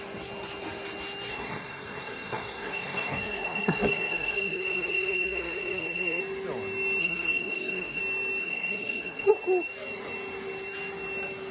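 Milwaukee M18 cordless wet/dry vacuum running steadily with a constant whine as its hose cleans dust off a gas boiler. A knock about four seconds in, and two short louder noises near the end.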